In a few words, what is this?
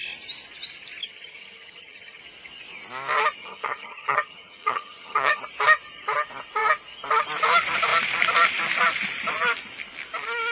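goose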